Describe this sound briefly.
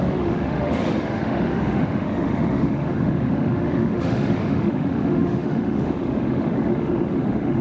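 Lisbon Metro train pulling into an underground station: a steady rumble of wheels on the rails.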